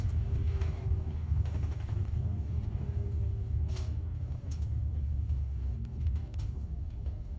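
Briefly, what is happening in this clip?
A route bus's diesel engine heard from inside the cabin as the bus drives along, with a steady low rumble. The engine note climbs and falls a few times as the bus changes speed, and the cabin gives scattered rattles and clicks.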